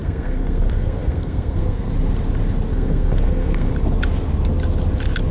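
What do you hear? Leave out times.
Fishing boat's engine running with a steady low rumble and hum, with wind on the microphone.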